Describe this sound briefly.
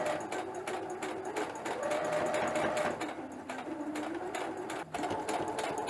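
Electric sewing machine stitching fabric in runs of rapid, even needle strokes, its motor tone shifting up and down with the sewing speed.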